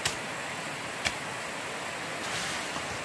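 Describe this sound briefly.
Steady rushing of water.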